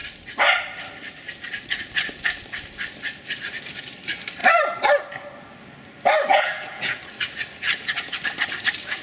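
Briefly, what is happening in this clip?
Jack Russell Terrier barking over and over while running.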